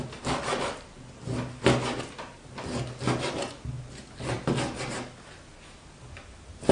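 Chinese cleaver slicing pork into small chunks on a wooden chopping board: short slicing strokes and knocks of the blade on the board, roughly one a second, then a pause before one last stroke near the end.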